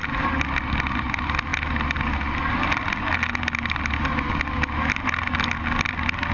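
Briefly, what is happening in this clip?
Single-cylinder ATV (quad) engine running close to the microphone, its pitch rising and falling again and again as the throttle is worked while riding, with wind and rattle noise.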